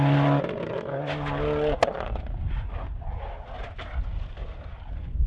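Rally car engine held at high revs, cutting out for a moment and coming back at a slightly higher pitch, then a single sharp crack about two seconds in. After the crack the engine note gives way to a low rumble with scattered small clicks.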